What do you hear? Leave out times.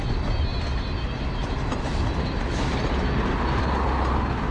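Mobility scooter running along a pavement.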